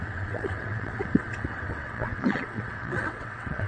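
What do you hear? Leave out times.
Muffled underwater noise picked up by a camera in a waterproof housing.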